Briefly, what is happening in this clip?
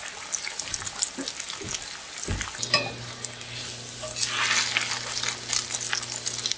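Breaded pork cutlet shallow-frying in oil in a stainless steel skillet: a steady sizzle with fine crackling.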